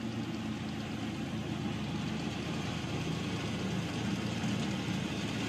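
ISEKI rice combine harvester's diesel engine and machinery running steadily while it cuts and threshes rice.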